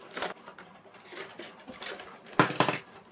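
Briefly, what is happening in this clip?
Cardboard retail box and its packaging being opened and handled: scattered rustles and small clicks.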